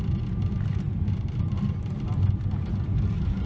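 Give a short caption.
Steady low rumble in the cabin of a Boeing 777-300ER rolling on the ground after landing, from the engines and the wheels on the pavement.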